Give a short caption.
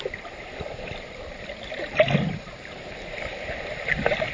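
Muffled underwater water noise heard through a GoPro's waterproof housing: irregular sloshing and bubbling as the swimmer moves, with scattered clicks and knocks.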